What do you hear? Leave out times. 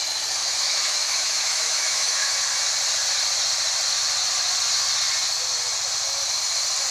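Band sawmill blade cutting lengthwise through a rain tree slab.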